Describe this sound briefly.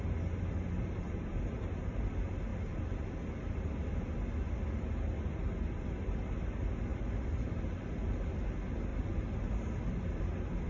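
Steady low rumble inside a car's cabin as it drives slowly along a wet road: engine and tyre noise.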